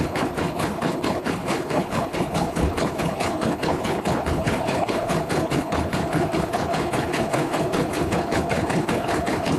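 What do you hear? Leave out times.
CNY E960 computerised embroidery machine stitching out a design: a rapid, even needle rhythm.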